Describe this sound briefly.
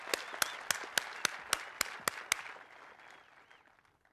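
Audience applauding, with some close, sharp individual claps standing out in the clapping.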